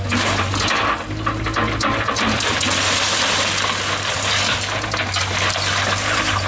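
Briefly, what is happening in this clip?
Mini excavator demolishing a house: repeated crunching, cracking and metallic clatter as siding, roofing and wood are torn and broken, over the steady hum of the excavator's engine.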